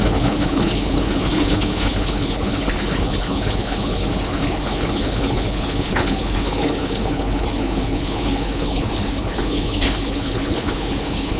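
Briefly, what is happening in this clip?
Soaked rice and its water being poured from a plastic bowl into a large steel pot of boiling water, a steady watery pouring and bubbling.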